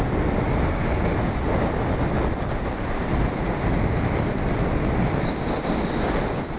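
Wind rushing over the microphone as a Royal Enfield Interceptor 650 motorcycle is ridden, with a steady low rumble of engine and road underneath.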